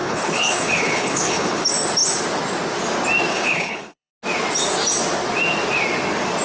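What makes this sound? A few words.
bird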